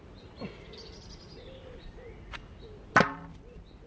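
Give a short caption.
Small birds chirping in the background.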